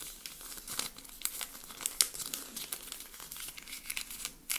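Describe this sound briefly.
A thin paper till receipt crinkled, bent and folded between the fingertips close to the microphone: a dense, continuous run of small crisp crackles.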